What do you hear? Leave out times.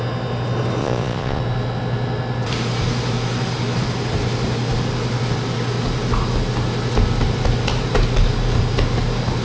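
Steady low hum of café machinery.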